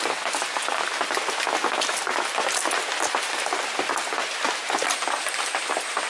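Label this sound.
garlic peeling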